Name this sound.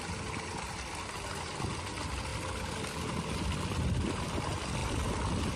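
fountain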